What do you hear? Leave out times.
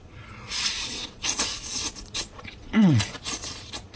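A man slurping and chewing a mouthful of hot chow mein noodles, with chopsticks clicking against a glass bowl. Between bites come several short, falling hums.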